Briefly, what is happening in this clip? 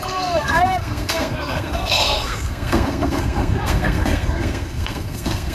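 Outdoor ambience of wind rumbling on the microphone, with distant voices calling out and a few sharp knocks.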